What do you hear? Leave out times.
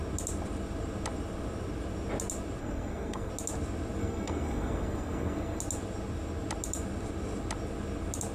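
Computer mouse clicking.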